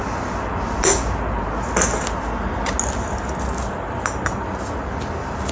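A golf wedge strikes a hollow plastic practice ball off an artificial-turf hitting mat with one sharp click about half a second in, followed by a clear knock about a second later and a few light ticks and taps as the ball is put back on the mat and the club is set behind it.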